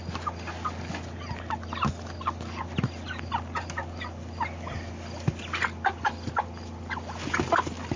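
Chickens clucking and squawking in short bursts while one is being grabbed out of the flock, with rustling and knocking in the straw and wire around them, over a steady low hum. The commotion grows busier and louder in the last few seconds.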